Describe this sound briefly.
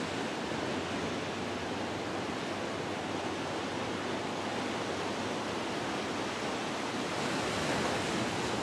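Ocean surf.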